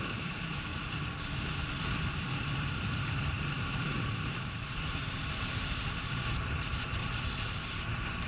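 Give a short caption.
KTM RC 390's single-cylinder engine running at road speed under a steady rush of wind noise, its pitch stepping up and down a few times.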